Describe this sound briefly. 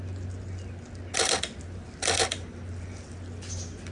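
Canon EOS 6D Mark II DSLR shutter firing in three short bursts of rapid clicks, continuous shooting at a chickadee.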